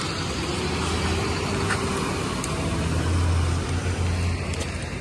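Motor vehicle engine running, a low hum that swells to a peak about three and a half seconds in and then eases off, as a passing car would.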